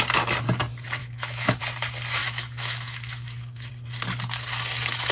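Clear plastic bag and tissue paper crinkling and rustling in the hands as a small wrapped item is taken out and unwrapped, in irregular crackles.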